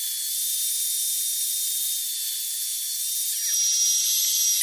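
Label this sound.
table saw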